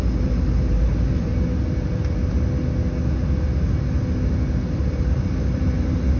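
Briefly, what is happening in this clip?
Cabin noise inside an Embraer E195 jet airliner in flight: a steady low rumble of airflow and its two turbofan engines, with a thin steady hum over it.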